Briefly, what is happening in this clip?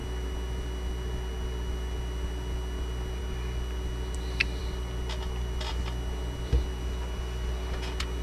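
Steady low hum with a few faint fixed tones over it, the background noise of a desk microphone.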